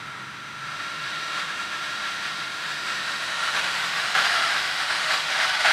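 Piper PA-11 Cub's engine at takeoff power with a rushing noise, heard faintly from inside the cockpit. The noise grows steadily louder as the aircraft accelerates along a grass runway on its takeoff roll.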